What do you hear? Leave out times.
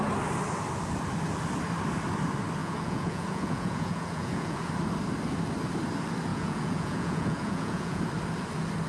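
Road traffic with a steady engine hum and cars passing in slow swells.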